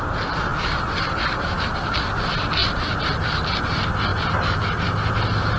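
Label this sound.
brush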